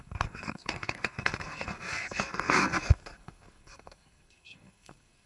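Close rustling and scratching of hands working gear and clothing, dense and loud for about three seconds and ending in a sharp knock, then only a few faint scratches.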